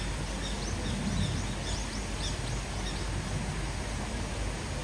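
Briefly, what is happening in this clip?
Small birds chirping.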